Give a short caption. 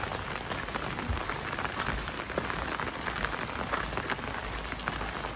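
Steady rain falling, with many individual drops ticking on nearby surfaces.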